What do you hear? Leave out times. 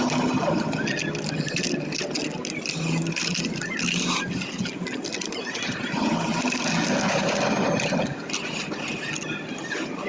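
Thin plastic bottles crinkling, clicking and scraping against each other in irregular bursts as cut pieces are handled and pushed together.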